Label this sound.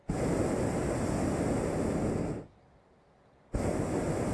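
balloon burner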